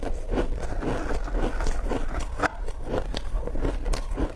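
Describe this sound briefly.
Frozen ice chunks coated in powder being bitten and chewed close to the microphone: a dense run of sharp, crisp crunches in quick succession.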